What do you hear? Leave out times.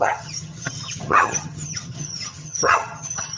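A bird gives five quick rising-and-falling chirps.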